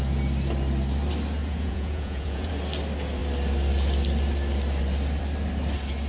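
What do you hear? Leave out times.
Diesel engine of small earthmoving machinery running steadily under load, its pitch and loudness shifting now and then, with a few sharp knocks.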